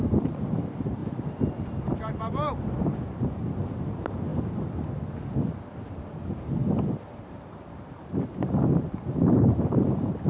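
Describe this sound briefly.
Wind buffeting the microphone.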